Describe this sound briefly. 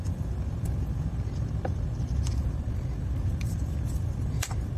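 Wera Kraftform Kompakt screwdriver being handled: a few light ticks.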